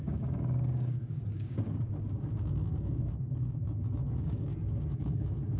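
Nissan Armada's 5.6-litre V8 running steadily under heavy load at low revs as the SUV claws through deep ruts with traction control off, with a single knock about one and a half seconds in.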